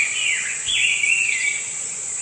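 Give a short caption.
Forest ambience: several short whistled calls of small birds over a steady high-pitched insect drone.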